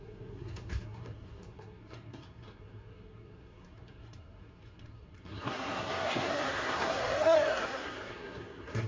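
Deerma DX900 handheld vacuum cleaner's motor starting abruptly about five seconds in, the moment it is plugged in with its power switch already on. It runs with a rushing whine for a couple of seconds, then the whine falls away as it is switched off and spins down. Light clicks of the plug and cord being handled come before it.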